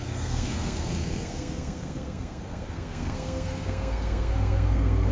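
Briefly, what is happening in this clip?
Scania G 410 tractor unit hauling a loaded container passes close by.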